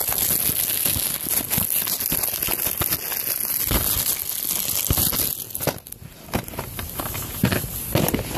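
Plastic shrink wrap being torn and peeled off a DVD case, crinkling for about six seconds, then a few sharp clicks and taps.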